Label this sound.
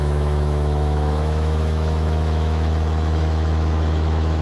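aircraft engine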